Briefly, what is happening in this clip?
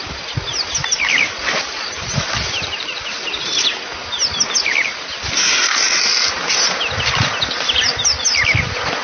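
Outdoor field sound with a faint high hiss and clusters of short, high, gliding bird chirps. About ten sharp knocks or scuffs are scattered through it.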